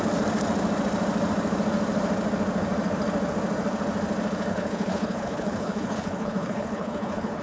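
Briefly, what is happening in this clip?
SU42 diesel locomotive's engine idling with a steady low throb, growing slowly fainter.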